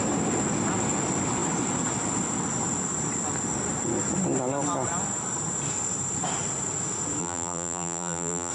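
Insects droning steadily at one high pitch. Two short wavering cries are heard over it, about halfway through and again a few seconds later.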